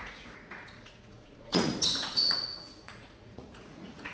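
Celluloid table-tennis ball clicking off a bat at the end of a rally. After a pause there is a louder knock about two seconds in, followed by brief high squeaks.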